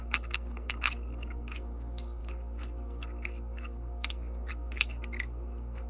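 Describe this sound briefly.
River rocks knocked and rubbed together by hand, giving a string of irregular sharp clicks and small scrapes over a steady low hum.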